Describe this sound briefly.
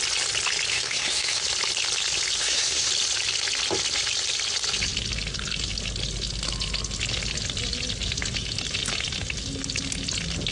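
Eggs frying in hot oil in a wok, inside bell pepper rings.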